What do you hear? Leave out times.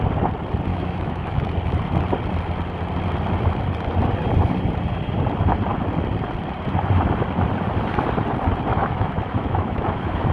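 Motorcycle on the move, its engine running steadily under heavy wind noise on the microphone.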